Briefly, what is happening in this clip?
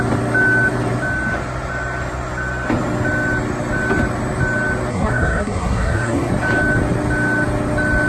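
Marine travel lift's engine running while it hoists a boat.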